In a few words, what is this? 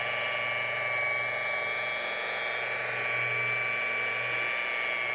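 polisher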